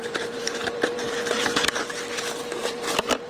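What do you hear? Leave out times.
Small cardboard box being slit and torn open with a knife.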